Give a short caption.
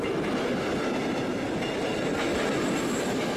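A long rake of passenger coaches rolling past close by, its wheels clattering over the rail joints in a loud, steady rumble.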